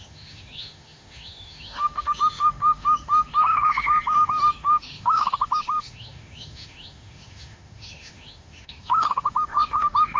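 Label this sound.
zebra dove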